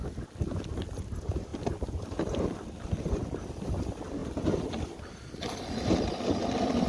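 Dog sled gliding over packed snow behind a running husky team: the runners hiss and scrape, with wind on the microphone. The scraping grows louder and harsher for a second or two just past the middle.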